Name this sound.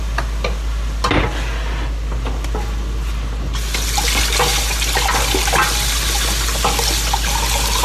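kitchen tap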